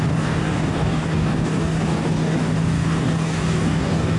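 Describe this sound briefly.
Tow boat's engine running at a steady pace with an unchanging drone, over the rush of water and wind noise.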